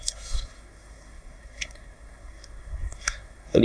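Computer keyboard keys being typed: a handful of light, separate keystroke clicks spread irregularly over a few seconds.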